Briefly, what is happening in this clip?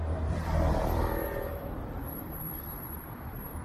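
Street traffic: cars driving past.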